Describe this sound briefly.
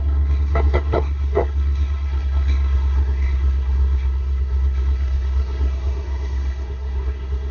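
Metra commuter train passing close by.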